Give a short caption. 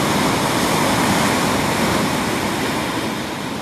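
Sea surf breaking and washing up a sand-and-shell beach among rocks: a steady, loud rush of waves with wind.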